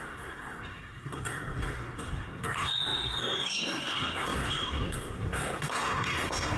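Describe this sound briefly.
Table tennis rally.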